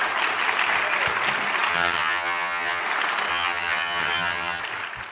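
A large audience applauding with a steady, dense clapping that fades in the last second and then cuts off abruptly.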